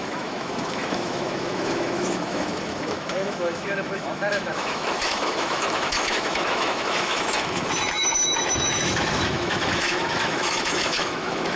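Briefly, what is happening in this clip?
People's voices over steady background noise.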